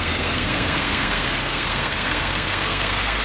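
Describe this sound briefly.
Steady rushing noise, even and without distinct events.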